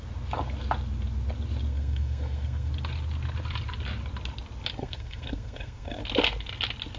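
A person chewing and biting pizza close to the microphone: irregular small crunches and wet clicks of the mouth, a few louder near the end, over a steady low hum.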